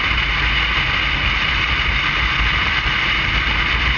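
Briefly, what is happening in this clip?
Motorcycle riding at a steady speed: a loud, unbroken wind rush over the bike-mounted microphone, with the engine and tyre noise beneath it.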